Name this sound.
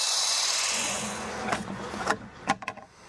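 power tool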